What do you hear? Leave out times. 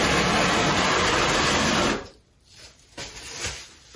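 Quarter-inch square-notch metal trowel scraping through a wall coat of white glass-tile thinset, combing it into ridges. Four scraping strokes.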